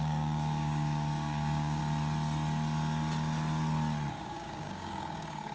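Small Johnson 1.2 hp outboard motor running steadily under way. About three and a half seconds in it is throttled back, and its note drops in pitch and gets quieter.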